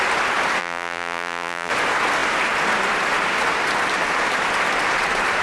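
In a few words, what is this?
applause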